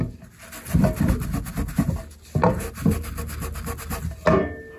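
Wet paper napkin rubbing and dabbing across a faux-wood bar-stool seat: soft scrubbing broken by a few short scuffs, with a sharp tap near the end.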